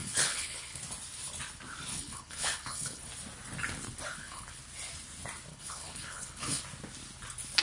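Young puppies, about seven weeks old, playing together on a tiled floor: faint, scattered scuffles and short clicks, with occasional small puppy noises.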